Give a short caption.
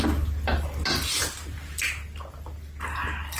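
Close-up eating sounds: people chewing soft sweet potato and tteokbokki.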